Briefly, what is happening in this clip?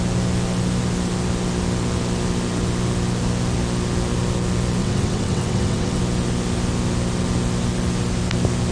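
Steady hiss with a low mains hum, the noise floor of an analogue video-tape transfer, with no game sound or commentary.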